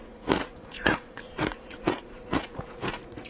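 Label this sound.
ice chewing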